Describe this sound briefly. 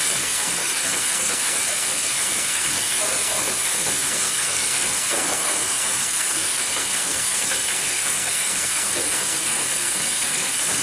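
Automatic buffing-wheel sewing machine running, stitching through stacked cotton cloth layers, heard under a steady hiss.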